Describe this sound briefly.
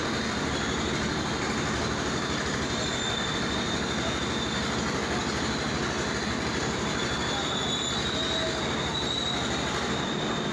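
KRL electric commuter train running past along the platform.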